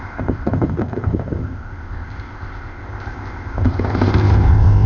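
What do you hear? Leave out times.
Road traffic passing over the railroad grade crossing.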